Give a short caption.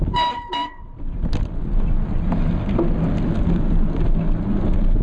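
Wind buffeting and rattling knocks from a camera mounted on the frame of a moving mountain bike.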